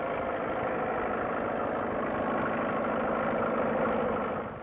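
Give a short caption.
Engines of road-building machinery, a crawler bulldozer and a dump truck, running under load.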